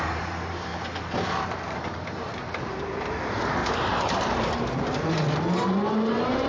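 Electric-converted classic Land Rover pulling away in second gear, low range: a whine from the electric drivetrain rising in pitch from about four and a half seconds in, over a steady rushing noise.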